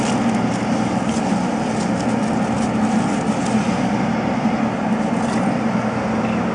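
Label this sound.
mechanical hum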